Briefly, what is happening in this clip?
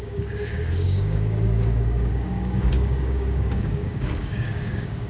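Car engine and tyre rumble heard from inside the cabin as the car drives slowly. It swells a few times as the car picks up speed.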